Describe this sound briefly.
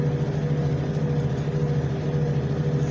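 Inside a class 175 diesel multiple unit pulling away from a station: its diesel engine runs under power with a steady drone, over a haze of wheel and rail noise.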